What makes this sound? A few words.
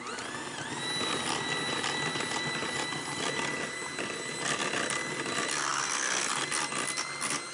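hand mixer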